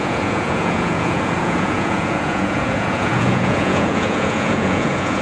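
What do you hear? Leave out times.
BS-D70 mini copper cable wire granulator running on test, giving a steady, loud mechanical noise with a constant high hiss.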